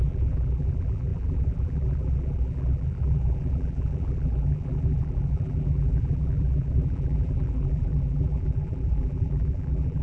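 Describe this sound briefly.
Steady low drone of a car driving at road speed, the mixed engine and tyre rumble heard from a moving vehicle.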